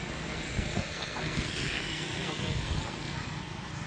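A motorbike engine running steadily as it passes on a nearby dirt road, under a low rumble, with faint voices talking.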